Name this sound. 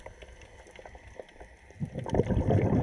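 scuba breathing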